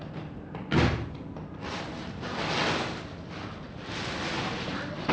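Plastic wrapping on packed sarees rustles and crinkles in two spells. There is a short knock about half a second in and a louder, sharp knock near the end.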